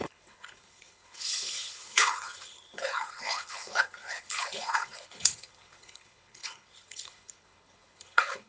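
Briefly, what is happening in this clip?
Steel ladle scraping and clinking against an aluminium kadhai while stirring lemon pieces through thick spiced sugar syrup, in two bouts of quick knocks and scrapes with a pause between.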